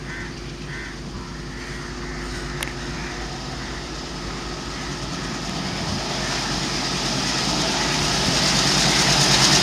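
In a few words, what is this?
train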